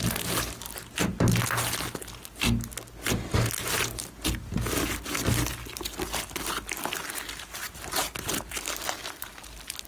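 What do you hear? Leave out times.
Hands kneading and squeezing a large mass of slime, giving runs of sticky crackles and pops as it is pressed and folded.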